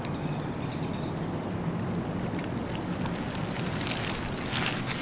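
Rain pattering steadily on the Dyneema canopy of a Tarptent Aeon Li, heard from inside the tent, with a few sharper rustles near the end.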